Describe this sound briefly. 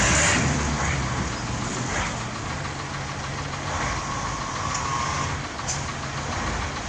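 Kirovets articulated tractor's diesel engine running under load as it hauls a heavy low-loader trailer.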